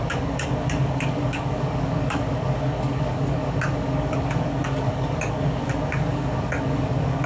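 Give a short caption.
Scissors snipping through wig hair while cutting a bang.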